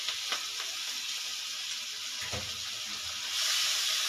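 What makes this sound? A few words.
frying food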